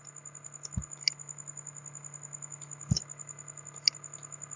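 Computer mouse button clicks, one about a second in and another near the end, as a table border is pressed and dragged. Under them are a few low thumps, a steady low electrical hum and a fast, faint high-pitched ticking.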